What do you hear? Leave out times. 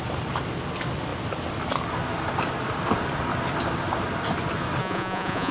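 A person quietly chewing a mouthful of masala Maggi instant noodles, with scattered soft clicks.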